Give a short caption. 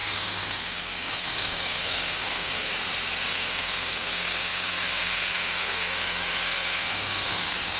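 CNC plasma cutter torch cutting steel plate: a loud, steady hiss with a thin, constant high whine from the arc.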